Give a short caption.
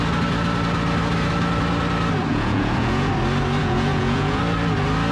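Drift car engine revving in repeated swells.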